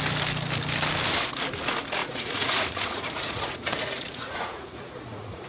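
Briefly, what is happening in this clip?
Thin plastic bag liner crinkling and rustling as it is untied and pulled open over a pot of hotteok dough.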